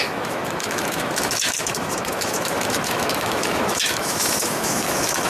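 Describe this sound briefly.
Dried maize kernels being shelled by hand off the cob, crackling and rattling as they break loose and fall into a steel plate.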